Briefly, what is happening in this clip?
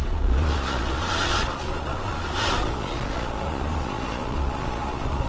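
Irisbus Citelis 12 city bus standing with its engine idling, a steady low rumble, with several short hisses and a sharp click over the idle.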